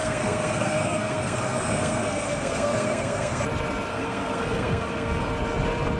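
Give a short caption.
Diesel engines of a wheel loader and a large tractor pulling a forage wagon, working over a maize silage clamp.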